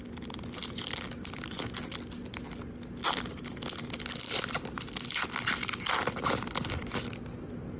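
The foil wrapper of a 2018 Donruss football card pack crinkling and being torn open by hand: a dense run of crackles and rips that stops about seven seconds in.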